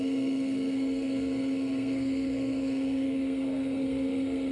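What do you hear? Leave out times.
DeHoff 218 four-spindle gundrilling machine running: a steady hum and whine while the gun drills cut.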